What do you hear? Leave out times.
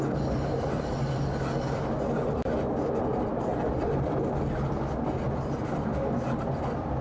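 Tram running along the track with a steady rumble.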